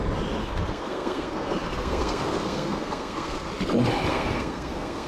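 Sea waves washing against a rocky shore, with wind buffeting the microphone. A short human vocal sound comes about four seconds in.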